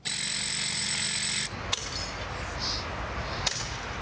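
Pneumatic rock drill hammering into a sandstone block in a fast, steady chatter with a ringing metallic edge. It drops away for about two seconds in the middle, where two sharp knocks are heard, then picks up again near the end.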